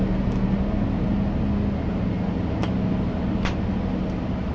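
Welding arc buzzing and hissing steadily at the joint of a motorcycle exhaust pipe, with a sharp crack about three and a half seconds in.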